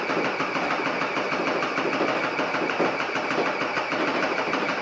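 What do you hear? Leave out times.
AGF FR 5.56 electric airsoft rifle firing on full auto: one long, continuous rapid-fire burst of its motor and gearbox cycling.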